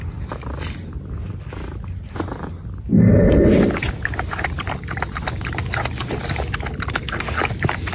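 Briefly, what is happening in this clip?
Cat and dog lapping milk from a stainless steel bowl.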